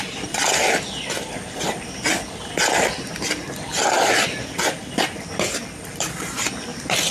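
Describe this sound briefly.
Hands mixing dry maida flour with a little oil on a plate, heard faintly as irregular soft scrapes and rubs with a few sharp clicks.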